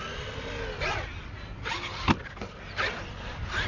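Electric motor of a Traxxas RC truck whining as it is throttled in short bursts, its pitch falling off, then sweeping up again several times, with one sharp knock about two seconds in.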